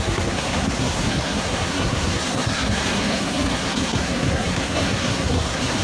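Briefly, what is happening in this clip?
Narrow-gauge steam train heard from a carriage window while under way: the steady rumble and clatter of the coaches' wheels over the rail joints, with the double-headed steam locomotives working up the grade ahead.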